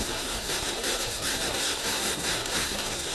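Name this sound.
sprinkler heads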